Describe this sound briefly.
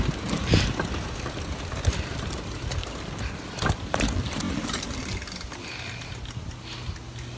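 Bicycle rolling along a concrete sidewalk: continuous tyre rumble with scattered sharp clicks and knocks.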